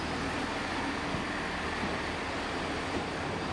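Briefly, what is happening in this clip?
Transport for Wales diesel multiple-unit train moving past along the platform: a steady low hum from its underfloor diesel engines over the even rumble of wheels on the rails.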